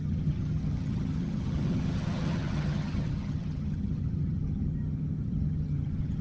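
Harbour shore ambience: wind on the microphone and small waves lapping the shore over a steady, low engine hum.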